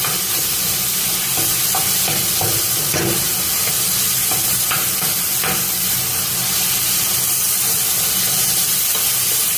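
Tomatoes frying in hot oil in a pan, sizzling steadily, while a utensil stirs and mashes them, tapping and scraping against the pan in a dozen or so scattered clicks. The tomatoes are being crushed to release their juice as the sauce base.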